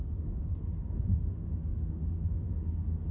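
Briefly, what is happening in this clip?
Steady low rumble of a car being driven: road and engine noise.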